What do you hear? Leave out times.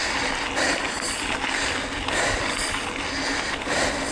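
Bicycle tyres rolling over a gravel dirt road, with wind on the camera microphone, a few sharp knocks over bumps and a steady low hum underneath.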